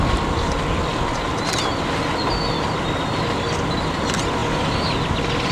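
Steady wind noise over an idling vehicle engine, with a few faint high chirps and several brief clicks.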